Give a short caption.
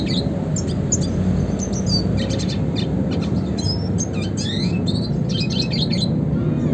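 Red siskin singing in quick twittering phrases and trills.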